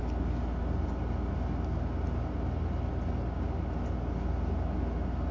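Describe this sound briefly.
Steady low mechanical hum at a constant level, with a few faint ticks.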